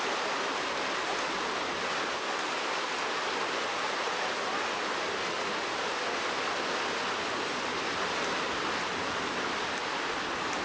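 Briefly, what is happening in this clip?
Steady rushing of water and wind aboard a moving boat.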